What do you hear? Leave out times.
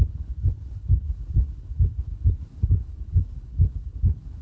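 Fast heartbeat recorded over the cardiac apex: a steady, regular run of dull, low thumps following one another quickly.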